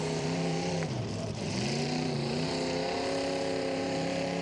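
The engine of a 1,850 lb mini modified pulling tractor running hard at high revs as it drags the sled. About a second in the revs dip and waver, then climb back and hold high and steady.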